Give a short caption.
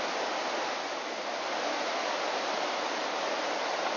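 Shallow stream water rushing over rocks, a steady hiss.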